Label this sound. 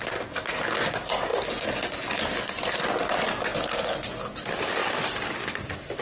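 wrapping paper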